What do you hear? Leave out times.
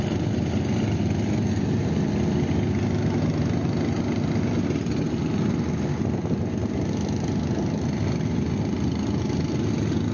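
Fishing boat's engine running steadily under way, a dense even rumble, with water rushing and splashing against the hull in rough sea.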